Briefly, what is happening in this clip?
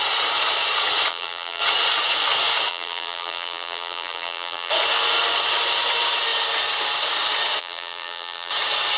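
A sawmill's large vertical band saw ripping lengthwise through a log.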